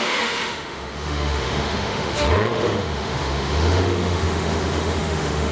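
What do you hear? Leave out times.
2015 Dodge Charger SRT Hellcat's supercharged 6.2-litre Hemi V8 revving up and down over and over during a burnout, the spinning rear tires squealing.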